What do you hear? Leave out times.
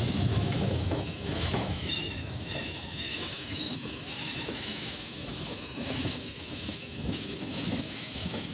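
Indian Railways express train's sleeper coach running at speed: a loud steady rumble of the wheels on the track with a constant rattle and clatter, and thin high squeals from the wheels now and then.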